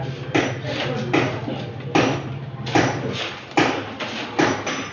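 Sharp knocks or taps repeating evenly, about one every 0.8 seconds, over a steady low hum that stops a little past halfway.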